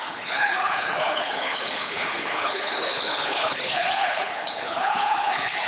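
Live basketball game sound in a gym: a basketball bouncing on the hardwood floor, echoing in the large hall, among voices of players and spectators.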